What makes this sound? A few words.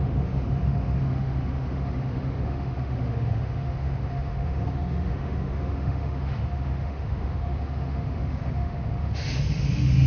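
fire engine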